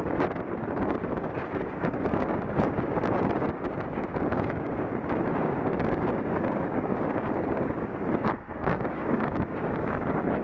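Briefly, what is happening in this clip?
Wind buffeting the microphone of a helmet camera on a moving road bicycle: a steady rushing noise that swells and eases in gusts.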